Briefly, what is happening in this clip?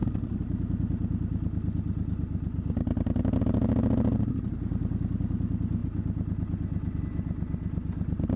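Triumph Scrambler 1200 XC's parallel-twin engine and exhaust, heard from the rider's seat, running at low revs with several brief gear changes.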